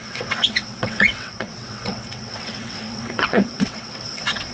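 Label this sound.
squeegee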